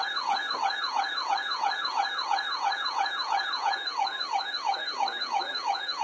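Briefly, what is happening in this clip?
Weather radio receiver sounding its alert siren, which signals an incoming warning.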